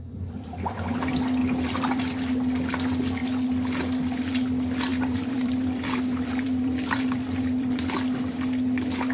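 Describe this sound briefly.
Maytag standard-capacity top-load washer agitating a load of heavy bath towels with an Easy Spiralator agitator set to about 62 strokes a minute.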